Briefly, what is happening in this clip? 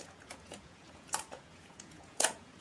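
Glossy glitter slime being squeezed and kneaded by hand, giving off scattered, irregular small clicks and pops.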